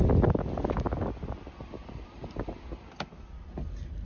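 Wind buffeting the phone's microphone at the truck's side window: a loud blast in the first half second, then irregular crackling that fades, over the steady low rumble of the truck driving.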